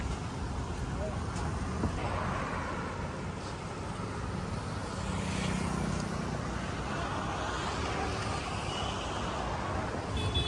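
Road traffic going by, cars passing one after another over a steady background rush.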